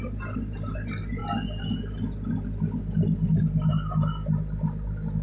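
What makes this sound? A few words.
boat engine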